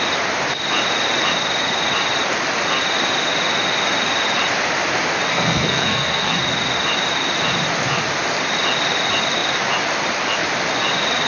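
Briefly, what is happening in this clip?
Heavy rain falling in a steady hiss.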